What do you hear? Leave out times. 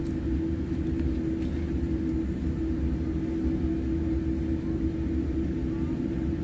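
Jet airliner cabin noise while taxiing: a steady low rumble of the engines and rolling airframe, with a steady hum over it and a few faint ticks.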